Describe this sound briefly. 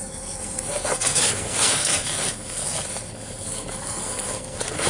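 Body-worn camera and clothing rubbing and rustling as an officer moves about in a patrol car's driver's seat, with scattered clicks and knocks and a faint steady tone underneath.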